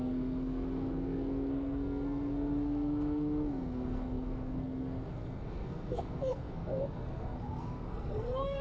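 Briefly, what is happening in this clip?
Porsche 911 flat-six engine heard from inside the cabin, over steady road rumble.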